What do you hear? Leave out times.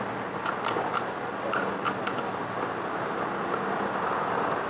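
Light metallic clicks and taps of a spanner working on a metal part, over a steady low hiss.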